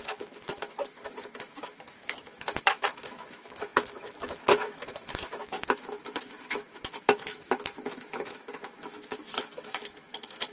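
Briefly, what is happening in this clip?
Hands taking apart a Hasee Slikroad Q310N laptop: plastic and metal parts clicking, tapping and scraping in irregular bursts, with a few sharper knocks as the chassis is handled.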